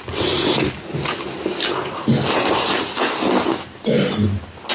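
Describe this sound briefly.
A person chewing a mouthful of rice and fish curry: wet chewing and lip smacks with many short clicks, coming irregularly, louder in a few clusters.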